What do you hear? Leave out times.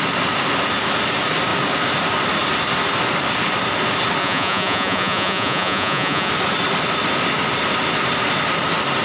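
Steady loud roar of steam escaping from the power plant's exploded boiler.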